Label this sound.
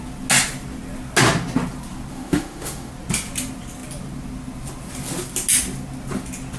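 card box handling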